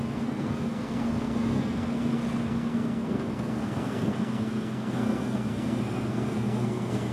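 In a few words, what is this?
boat engine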